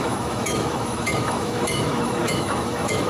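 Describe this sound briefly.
Engine lathe turning a cast tractor rear axle housing.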